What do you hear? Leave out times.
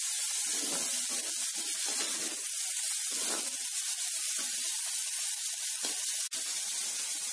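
Chopped orange peel and chillies sizzling steadily in hot oil in a kadai.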